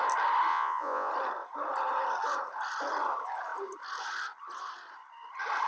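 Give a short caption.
A film soundtrack of a troop of man-apes calling and screaming over one another, a dense, uneven chorus of ape cries.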